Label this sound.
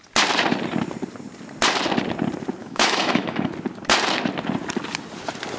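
gunshot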